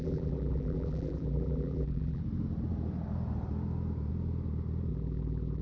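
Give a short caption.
Sport motorcycle engine running at a steady cruise while riding, with road and wind noise.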